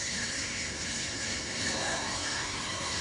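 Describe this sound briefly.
Steady industrial machinery noise, a loud hiss and rumble.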